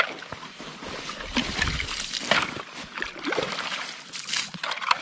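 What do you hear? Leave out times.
Water and slush sloshing and splashing in a hole chopped through about two inches of ice as a shovel scoops out broken ice, in many irregular strokes.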